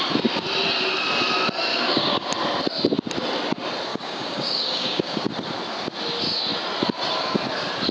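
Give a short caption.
Outdoor ambience heard through a rifle scope's built-in microphone: a steady hiss with many small birds chirping throughout, and a few faint clicks.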